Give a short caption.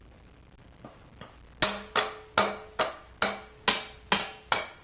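Wooden spoon banged on metal pots and lids: about ten quick, loud clanging strikes, each ringing briefly.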